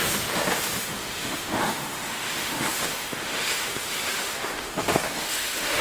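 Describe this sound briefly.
Campfire embers being doused with water, hissing and sizzling loudly as steam rises off the hot ash, with a few sharp pops.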